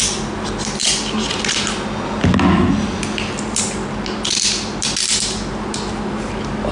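Kitchen scissors snipping through a cooked king crab leg's spiny shell, then the shell cracking and snapping as it is pulled apart by hand: a string of sharp, crunchy clicks, with one heavier knock about two seconds in.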